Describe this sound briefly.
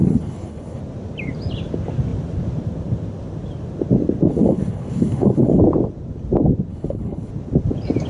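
Shallow, muddy water sloshing and gurgling in irregular bursts as someone moves through it.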